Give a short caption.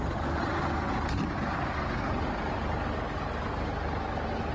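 Big cam Cummins diesel in an International heavy wrecker idling steadily.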